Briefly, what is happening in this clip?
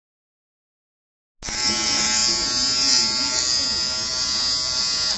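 Cordless Nova NHT 1097 hair trimmer buzzing steadily as it cuts hair around the ear.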